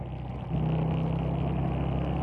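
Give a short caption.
Yamaha Bolt's air-cooled V-twin running through a ForceWinder full-system exhaust while riding at highway speed.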